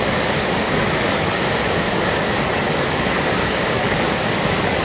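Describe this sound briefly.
Mountain stream rushing over boulders in small rapids, a steady, even rushing of water.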